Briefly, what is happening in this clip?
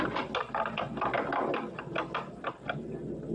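Keys being typed on a TRS-80 Model I computer keyboard: quick flurries of clicky keystrokes with short pauses between them.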